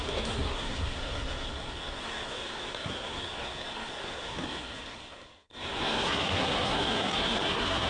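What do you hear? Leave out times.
Steady rain falling, an even hiss.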